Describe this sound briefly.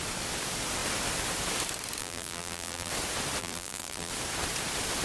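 Claw hammer driving nails into a plywood speaker box, the strikes coming in quick runs of sharp taps with pauses between them, over a steady background hiss.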